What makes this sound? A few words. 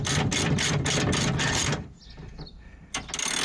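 ratchet wrench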